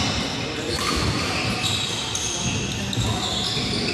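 Badminton doubles rally on a wooden indoor court: one sharp racket strike on the shuttlecock about a second in, echoing in the large hall, with shoes squeaking on the floor.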